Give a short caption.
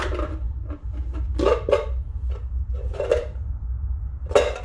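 Metal hand tools and parts clattering and clinking.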